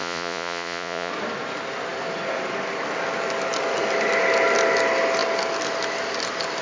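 O gauge three-rail model train passing close by: a steady electric motor hum that swells to its loudest about halfway through, with quick clicks of the wheels over the track joints in the second half.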